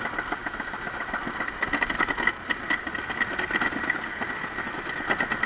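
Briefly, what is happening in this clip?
A toboggan sled rolling down a stainless steel summer toboggan trough: a steady rumbling rattle with a high whine.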